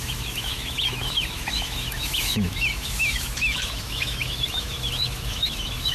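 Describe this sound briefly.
A flock of ducklings and goslings peeping constantly, many short high chirps overlapping one another.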